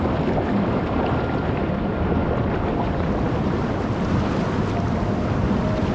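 River rapids rushing over rocks, heard with the microphone just above the water surface: a loud, steady rush of white water.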